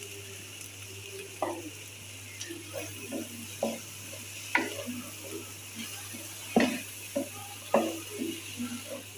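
Wooden spatula stir-frying shredded cabbage, scrambled egg and vegetables in a hot wok: a steady sizzle with irregular scrapes and knocks of the spatula against the pan.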